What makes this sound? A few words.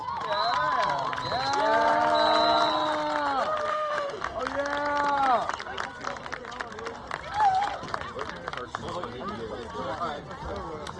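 crowd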